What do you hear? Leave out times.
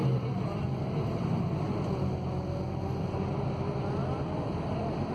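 Scania K280UB city bus under way, heard from inside the passenger cabin: the rumble of its DC09 five-cylinder diesel with a whine that rises and falls in pitch as the bus speeds up and eases off.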